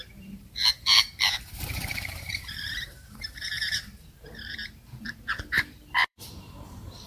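Rainbow lorikeets calling in short, harsh screeches and chatter, a string of separate bursts with the loudest ones about a half to one seconds in.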